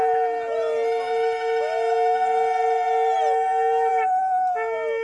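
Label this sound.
conch shell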